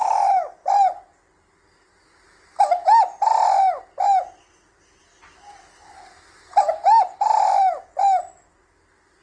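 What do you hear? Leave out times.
Spotted dove cooing.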